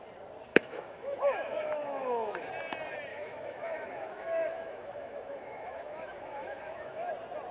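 A single sharp crack of a baseball impact, under a second in, followed by scattered fans shouting from the stands.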